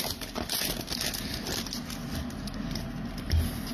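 Foil wrapper of a Magic: The Gathering booster pack crinkling and tearing as it is opened by hand. The crackle is densest in the first second, then thins to scattered rustles, with a soft thump about three and a half seconds in.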